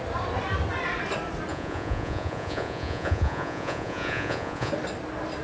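A plastic washing-machine inlet hose connector being fitted onto a kitchen faucet: a few soft knocks and small ticks from the handling, with faint voices in the background.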